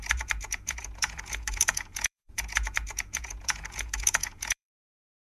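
Rapid computer keyboard typing, the keys clicking in two runs of a little over two seconds each with a short break between, over a low hum. The typing stops about a second before the end.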